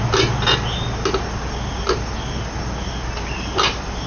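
Light, irregular clicks and taps, about six in all, from a screwdriver against the metal of a Corvette headlight vacuum actuator as a new seal is worked down into it. The two loudest come about half a second in and near the end.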